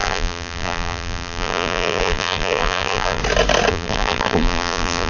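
Scissors snipping through cardstock, faint, in a few short runs of cuts, along with the rustle of the card being turned in the hands, and a sharp click near the end.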